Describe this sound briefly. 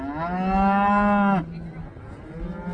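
Herd of red Angus-type cows and calves bawling as they are driven along.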